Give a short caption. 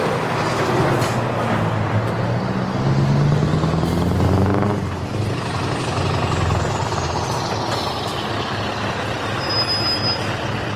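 Heavy Scania trucks driving past one after another, their diesel engines pulling hard with the engine note climbing in pitch, and a high whistle falling in pitch.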